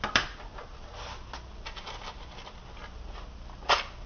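Small clicks, taps and scrapes of objects being handled and set down on a workbench. Two sharper knocks stand out, one about a third of a second in and one near the end.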